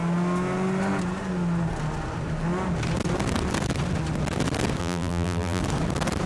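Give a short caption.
Peugeot 106 S16 rally car from inside the cabin.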